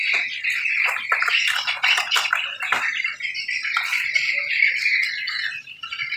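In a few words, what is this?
printer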